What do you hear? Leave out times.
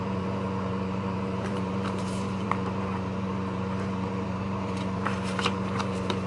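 Paper booklets and inserts handled in an open plastic Blu-ray case.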